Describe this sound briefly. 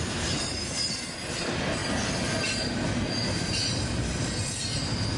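Double-stack intermodal container train's well cars rolling past: steady rumble of steel wheels on rail, with high-pitched wheel squeal coming and going and a few brief dips in loudness.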